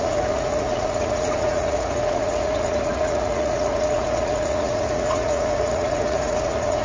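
Aquarium filter running: a steady trickle of falling water with a constant hum under it.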